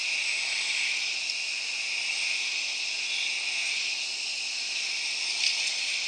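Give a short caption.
Electroactive polymer membranes in a sound installation playing a manipulated forest recording: a steady high hiss like an insect chorus, with a few faint clicks.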